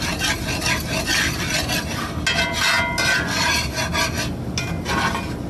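Slotted metal spatula scraping and stirring a flour-and-oil roux in a cast iron skillet, repeated strokes over a light sizzle as the roux browns. One louder scrape comes about two and a half seconds in.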